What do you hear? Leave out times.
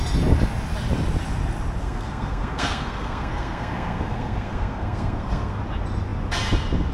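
City street traffic: a steady low rumble of passing vehicles.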